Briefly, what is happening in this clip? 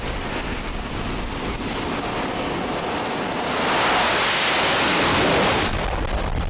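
Military jet aircraft engines running on an airbase runway, a loud steady noise.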